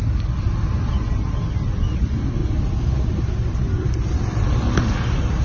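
Steady low outdoor rumble, with a couple of faint sharp ticks about three and a half and four and a half seconds in.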